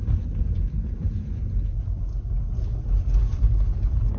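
Deep, steady rumble of a Tesla electric car's tyres and suspension rolling over a hard-packed sand beach, heard from inside the cabin, with faint scattered ticks over it.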